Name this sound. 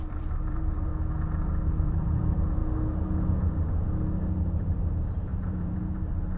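rumble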